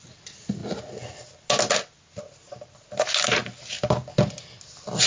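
Paper handling as a notebook is opened and its pages are turned: rustling with several short, sharp flaps and knocks, the loudest about two seconds in.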